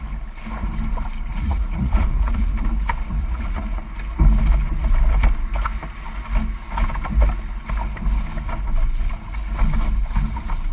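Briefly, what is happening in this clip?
Water rushing and splashing along the hull of a D-One sailing dinghy under way, in irregular bursts over a steady low rumble.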